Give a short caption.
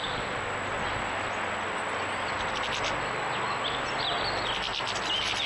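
Goldfinches twittering in short, scattered high chirps over a steady outdoor background hiss, with a few sharp ticks in between.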